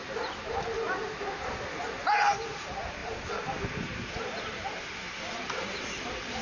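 A steady murmur of voices, with one short, loud call about two seconds in.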